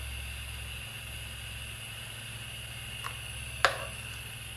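Steamed milk poured quietly from a stainless steel pitcher into a ceramic cup over a steady low hum, with one sharp click just before four seconds in.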